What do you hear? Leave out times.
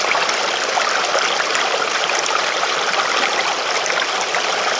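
Mountain stream flowing: a steady rush of running water.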